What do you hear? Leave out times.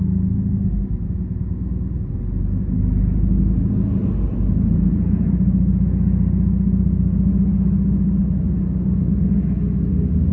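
Steady low mechanical rumble.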